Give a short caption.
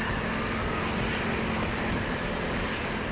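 Motorcycle engine running steadily while riding, its drone holding one pitch, under continuous wind and road noise on the microphone.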